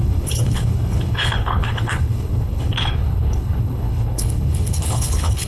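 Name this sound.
slime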